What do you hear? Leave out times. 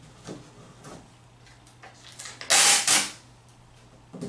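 Packing tape pulled off the roll of a handheld tape-gun dispenser.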